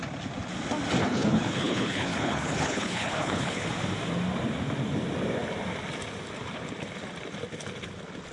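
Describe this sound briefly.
Toyota Land Cruiser Prado wading through a shallow, rocky river: water splashing and rushing around its wheels.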